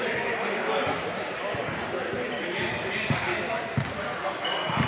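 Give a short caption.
Indistinct talking of players and officials in a gymnasium, with a basketball bouncing on the hardwood floor again and again, the sounds echoing in the hall.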